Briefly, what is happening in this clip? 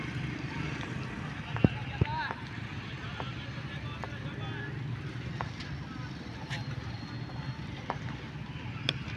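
GE U20C diesel-electric locomotive running with a steady low engine rumble while shunting.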